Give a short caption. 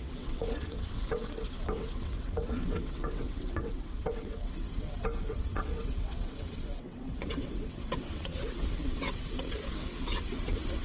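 Chopped tomatoes sizzling as they fry in a wok, stirred with a metal spoon that clinks and scrapes against the pan many times.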